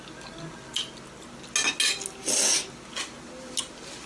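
Cutlery clinking against a dinner plate while eating: a few sharp clicks, with a short scrape about two and a half seconds in.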